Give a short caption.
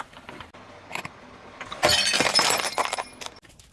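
Objects being crushed under a car tyre on asphalt.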